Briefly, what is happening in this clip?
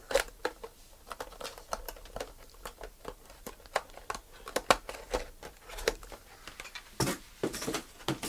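Trading cards and their cardboard box being handled, with scattered clicks and rustles of card stock being shuffled and sorted.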